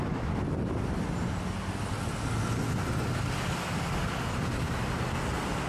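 Steady rumble of road traffic, with a low engine drone strongest around the middle.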